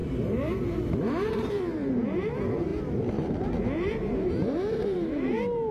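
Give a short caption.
Several sport motorcycle engines revving over and over while the bikes wait to start a race, their throttle blips overlapping, each one rising and falling in pitch.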